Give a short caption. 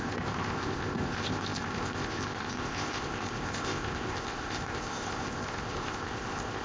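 Steady light rain.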